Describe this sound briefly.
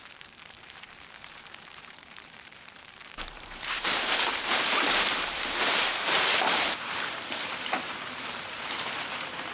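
Rustling and handling noises of fabric and gear, coming in irregular bursts.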